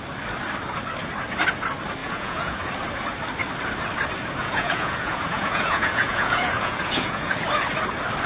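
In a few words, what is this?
chicken flock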